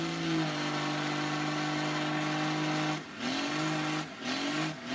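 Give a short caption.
Pickup truck engine held at high revs as the truck churns through deep mud with its tyres spinning.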